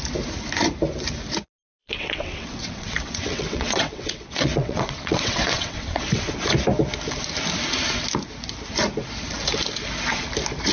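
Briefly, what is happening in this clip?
Hands squishing and mixing several slimes, with frequent irregular sticky clicks and pops as the slime is pressed and pulled.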